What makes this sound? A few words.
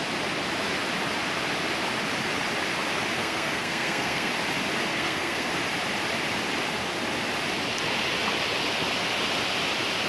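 stream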